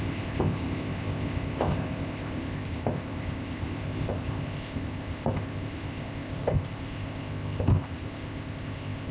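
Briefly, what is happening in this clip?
Knife slicing through a cooked pork loin on a cutting board.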